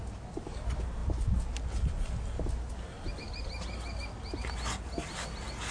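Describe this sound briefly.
Clear plastic zip-top bag rustling and crackling as it rubs against the camera microphone, with scattered sharp clicks and low handling rumble.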